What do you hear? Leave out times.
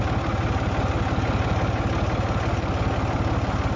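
Tractor engine idling steadily, heard from the driver's seat close to the engine.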